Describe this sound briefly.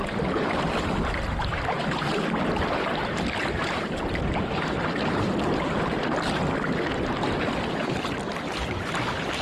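Sea kayak paddled through choppy sea: water rushing and slapping against the hull, with the paddle blades splashing in and out at each stroke and wind buffeting the microphone.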